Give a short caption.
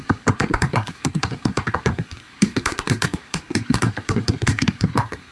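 Computer keyboard typing: quick runs of keystroke clicks.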